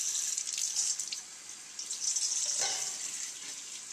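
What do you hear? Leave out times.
Kitchen tap running, the stream splashing onto a tin can and into a stainless-steel colander in the sink.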